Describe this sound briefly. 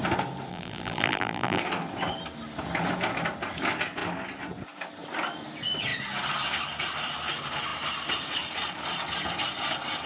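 Caterpillar 320C crawler excavator at work, its diesel engine running under load as it tracks and shoves brush and stumps with the bucket.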